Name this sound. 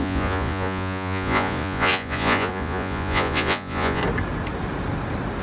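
traffic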